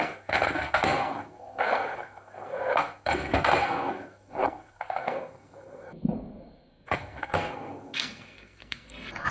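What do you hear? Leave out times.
A handboard worked by hand on a wooden laminate floor and a wooden block.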